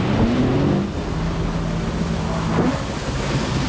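Brand-new jet ski's engine running under way, its pitch dipping and rising with the throttle near the start, holding steady, then climbing again near the end, over a rushing hiss of water and wind.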